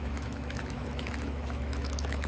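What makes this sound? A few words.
cellophane wrap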